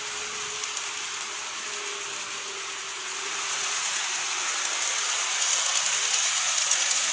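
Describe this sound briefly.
A model JR Kyushu 813 series electric train running along the track.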